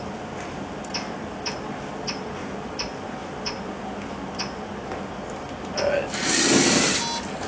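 LEGO Mindstorms NXT brick giving short high click-beeps, about one every half second to second, as its buttons are pressed to pick and start a program. About six seconds in, a louder whir of the robot's motors and plastic gears starts up for about a second.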